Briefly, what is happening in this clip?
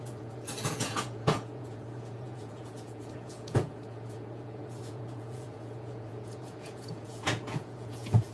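Scattered light clicks, taps and scrapes of small parts and hand tools being handled during the strip-down and servicing of an impact driver, over a steady low hum. The clicks come in small clusters.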